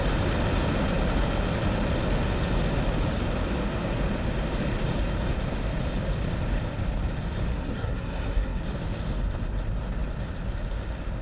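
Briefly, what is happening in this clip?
Motorcycle running at road speed, with engine and wind noise.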